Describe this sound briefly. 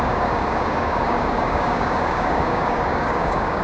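Steady, even rumble and hum of railway station background noise, with no train moving past.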